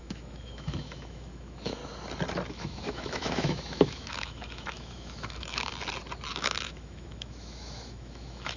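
Rustling and crinkling of lure packaging being handled, in irregular bursts, with a sharp click about three and a half seconds in.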